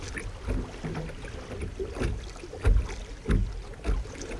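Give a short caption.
River water rippling and lapping close to a kayak's hull as it moves down a riffled current, with a low, uneven wind rumble on the microphone. Short knocks break in now and then.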